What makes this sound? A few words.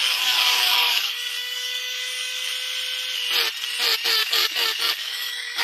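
rotary tool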